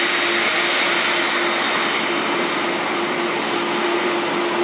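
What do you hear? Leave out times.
Jet engines of Air Force One, a VC-25A (Boeing 747), running at taxi power as the four-engine jet rolls slowly across the apron: a steady rush with a held low hum and a faint high whine.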